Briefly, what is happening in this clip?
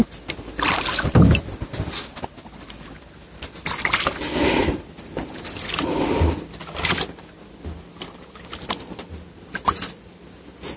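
Kayak paddles dipping into calm river water.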